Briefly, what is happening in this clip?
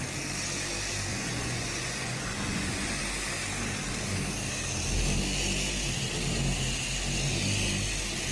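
Electric rotary polisher running with a polishing pad on a glass railing panel, a steady motor whine with the pad scrubbing compound across the glass.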